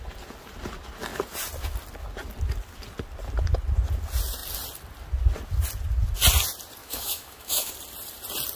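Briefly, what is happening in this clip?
Irregular rustling and scuffing of camping gear being handled: a cord tied around a tree trunk, a backpack and a nylon hammock stuff sack moved about, with footsteps in dry leaves.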